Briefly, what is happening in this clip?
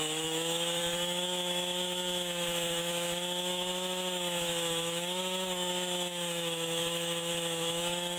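Gas chainsaw at full throttle cutting into a large red oak log.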